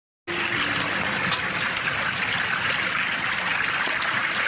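A steady rushing noise starts about half a second in, with a single sharp click about a second later.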